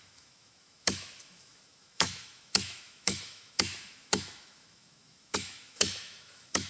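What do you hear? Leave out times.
Hand chopping with a small blade into green sapling wood, cutting poles.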